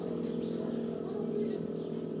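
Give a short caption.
Electromechanical rotor siren winding down after its test signal: a chord of tones slowly sinking in pitch and fading as the rotor coasts to a stop.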